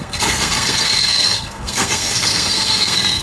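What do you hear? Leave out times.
Electric wood lathe running with a steady hum.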